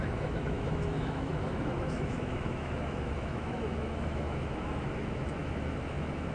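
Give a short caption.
Steady engine and road rumble inside a moving tour coach, with indistinct passenger voices murmuring over it.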